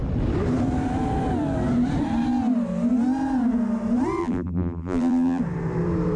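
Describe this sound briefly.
FPV quadcopter's brushless motors and propellers whining, the pitch swooping up and down constantly with throttle changes.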